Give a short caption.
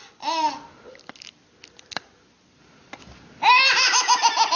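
A baby laughing hysterically in bouts of rapid, high-pitched belly laughs.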